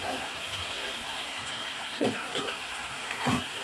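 Onion, tomato and spice masala frying in a pan: a soft, steady sizzle, with a wooden spoon stirring through it.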